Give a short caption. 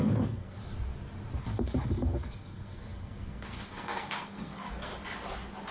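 Knocks, clicks and clatter of kitchen items being handled.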